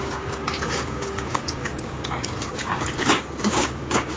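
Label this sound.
chewing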